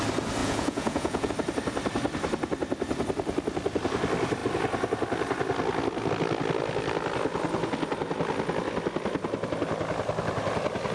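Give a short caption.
Two-bladed Huey-type military helicopter flying low past and banking, its main rotor beating rapidly.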